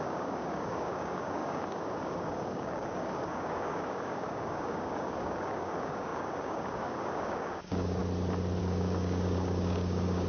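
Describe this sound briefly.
Volvo Penta D9-575 inboard diesel driving a boat at speed.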